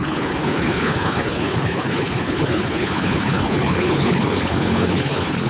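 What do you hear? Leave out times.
Steady road traffic, with motor scooters and cars driving past close by, their engine and tyre noise blending into one continuous rush.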